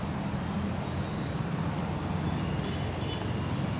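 Motor traffic of auto-rickshaws and cars driving slowly through a flooded road: a steady low engine rumble with water churning around the wheels.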